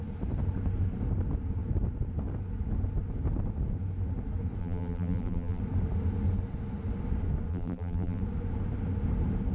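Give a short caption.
Steady low rumble of wind on the microphone with the tyre noise of a road bicycle on the move.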